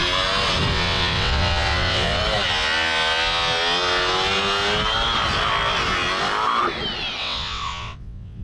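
Power saw cutting through a PVC plastic overflow pipe, its motor pitch wavering as it loads and unloads in the cut. Near the end the motor winds down and stops.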